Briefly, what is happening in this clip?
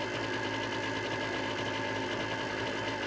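A vehicle engine running steadily.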